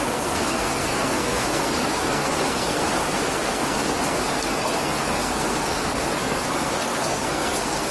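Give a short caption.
Steady rain falling and pattering on surfaces, slowly getting a little softer.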